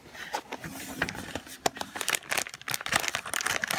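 Fingers scratching and picking at the glossy wrapping on a cardboard chocolate pralines box, an irregular run of crackles and crinkles as they struggle to get it open.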